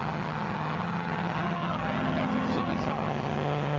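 Street noise dominated by a bus engine running steadily close by, with voices over it in the middle.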